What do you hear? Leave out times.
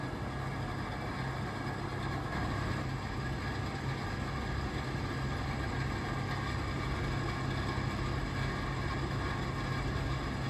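Steady low hum of running machinery with a constant background hiss; the tone and noise shift slightly at a few cuts.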